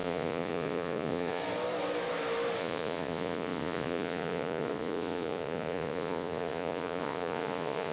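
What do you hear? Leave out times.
A field of IMCA Modified dirt-track race cars running at racing speed, their V8 engines blending into one loud, steady drone that wavers in pitch as drivers lift and accelerate through the turns.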